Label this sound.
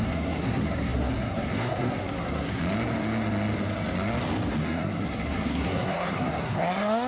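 race car engine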